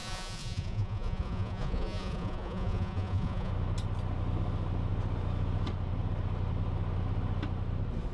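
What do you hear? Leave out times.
Cab interior of a 2021 Freightliner Cascadia semi truck, with its diesel engine and road noise running steadily.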